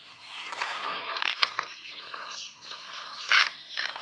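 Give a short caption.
A plastic toy crane truck being handled and pushed on sandy dirt.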